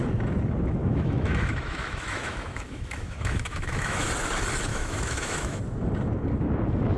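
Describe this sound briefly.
Wind buffeting the microphone of a skier heading downhill, with the hiss and scrape of skis on snow swelling and fading several times.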